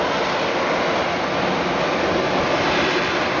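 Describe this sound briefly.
AV-8B Harrier's Rolls-Royce Pegasus turbofan running loud and steady as the jet hovers on its vectored thrust.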